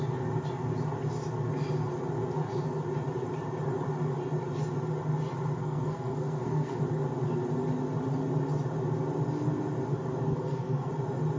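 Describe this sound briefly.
Steady low hum and rumble inside a car's cabin while the car stands idling in traffic, with a few faint clicks.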